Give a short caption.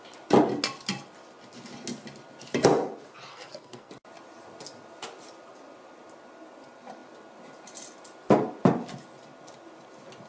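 Clear plastic water filter housings and cartridges knocking and clattering as they are handled and set down on a table, in a series of separate sharp knocks, some in quick pairs.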